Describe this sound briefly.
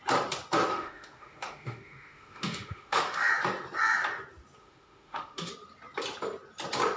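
Irregular sharp clicks and knocks as wires and plastic circuit breakers are handled in an electrical distribution board.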